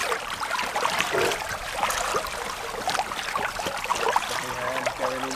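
Coffee poured from a camp cooking pot into travel mugs: an uneven trickle and splash of liquid.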